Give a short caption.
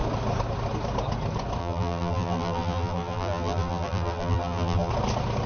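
Heavy trial truck's diesel engine running steadily with a fast, even clatter.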